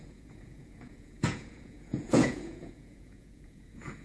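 Two sharp knocks, a little under a second apart, the second one louder with a brief ring, as the plasma TV's aluminium chassis frame is pulled free and lifted off the display panel.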